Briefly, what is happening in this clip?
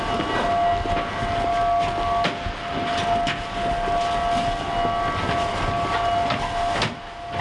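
Steady machinery hum and drone with a whine held at one pitch, from plant equipment running in a reactor building.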